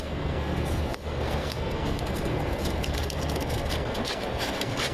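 A steady low mechanical hum, with scraping and scattered sharp clicks as a rigid foam insulation board is handled and fitted by hand; one sharper click about a second in.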